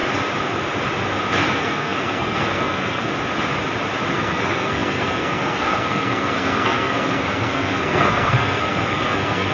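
Steady workshop machinery noise with a faint high whine. Two light clicks, about one and a half seconds in and near the end, come as a small steel gear is set against the teeth of a large lathe gear.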